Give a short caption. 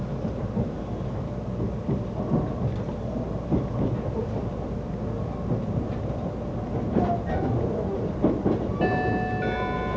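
Odoriko limited express train running, heard from inside the car: a steady low rumble with scattered clicks and rattles from the wheels and car body.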